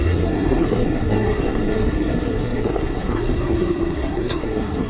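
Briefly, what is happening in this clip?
Wind rushing past a Space Shuttle solid rocket booster as it falls under its three main parachutes, heard on the booster's own microphone as a steady rumbling rush. A few sharp clicks and rattles from the booster's hardware stand out.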